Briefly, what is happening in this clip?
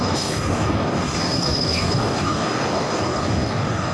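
Electric locomotive approaching and passing close by.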